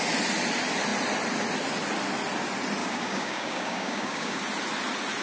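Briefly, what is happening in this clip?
Steady rushing noise of wind buffeting the microphone, with no engine note or distinct events standing out.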